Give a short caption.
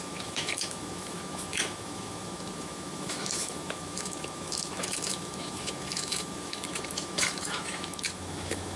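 A child eating instant ramen noodles: faint, scattered wet mouth clicks and slurps as she sucks up and chews the strands.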